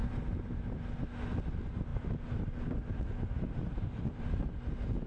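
Hi-rail service truck rolling along the rails toward the microphone, its engine running with a steady low rumble and hum; the hum drops out briefly about halfway.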